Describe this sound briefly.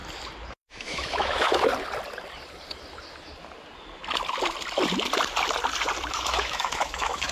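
Shallow stream water sloshing and splashing, with the flow of the stream underneath: wading and a hooked trout being brought in and handled at the surface.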